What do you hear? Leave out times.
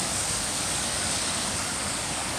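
Muddy floodwater rushing and churning over rocks in a swollen drainage channel, a steady, unbroken wash of water noise.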